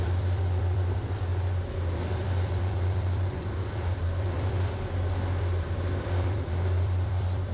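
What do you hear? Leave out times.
Pilot boat's engines running steadily under way, a deep constant drone with a few steady higher tones over a rushing noise.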